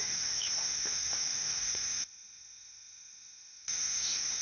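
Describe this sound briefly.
Steady high-pitched chorus of insects such as crickets or katydids, buzzing without a break. Its loudness jumps up and down abruptly a few times.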